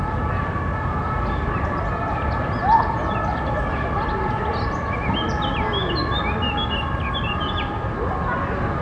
Swimming pools, Birds, Water, car trafic
captation : Zoom h4n
France métropolitaine, France, 2 July